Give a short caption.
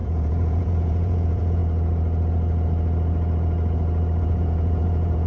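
Abra water taxi's inboard diesel engine running steadily as the boat crosses the creek, a constant low drone.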